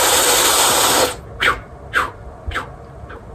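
A man's long, deep breath lasting a little under two seconds, followed by a few faint, short mouth sounds.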